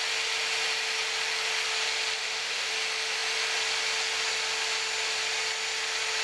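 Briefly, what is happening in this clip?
Handheld electric rotary tool running at a constant speed, its sanding tip working over the spokes of a powder-coated alloy motorcycle wheel: a steady motor whine over a gritty sanding hiss.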